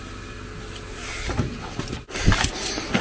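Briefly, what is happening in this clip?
Scattered metallic clanks, knocks and scuffs as a fire extinguisher is grabbed off an excavator and people clamber over loose rock.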